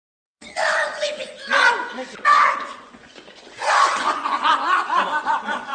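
Men's voices from a film's dialogue track, coming in after a short silence, with a voice making quick, repeated pulses near the end, like laughing or sobbing.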